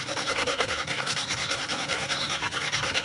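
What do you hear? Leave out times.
Sandpaper on a hand sanding block rubbed quickly back and forth over the gasket face of a cylinder head, scuffing off old head-gasket residue to prepare the surface for a new gasket. The strokes run fast and steady.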